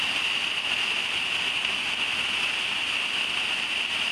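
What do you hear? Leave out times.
Waterfall pouring steadily into a pool below, a constant rush of falling water with no breaks.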